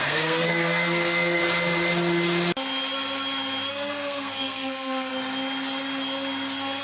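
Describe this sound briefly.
Electric orbital sander with 40-grit paper sanding an oak board.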